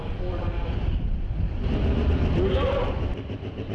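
Diesel pro stock pulling tractor's engine running loud with a heavy low rumble, a voice talking over it; the rumble drops away near the end.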